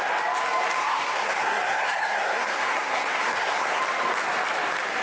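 Audience applause: many hands clapping densely and steadily, with voices cheering over it.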